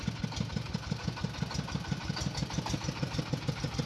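Small engine of a mobile corn-shelling machine running steadily at idle, with an even beat of about six pulses a second.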